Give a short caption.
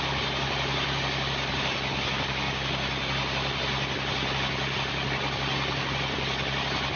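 Engine of a band sawmill running steadily while the blade cuts through a trembesi (rain tree) log, with a hiss of sawing over the engine hum.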